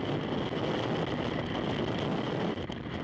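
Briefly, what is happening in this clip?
Strong wind blowing across the microphone in uneven gusts, mixed with vehicles running on the highway.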